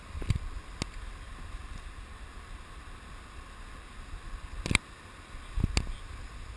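A few sharp knocks and taps from a hand handling the GoPro camera in its housing, the loudest about five and six seconds in, over a steady hiss of moving water and a low rumble.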